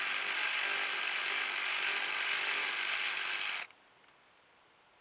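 Cordless electric ratchet running steadily, spinning a tightly secured 10 mm bolt out of the charcoal canister mount, then stopping abruptly about three and a half seconds in.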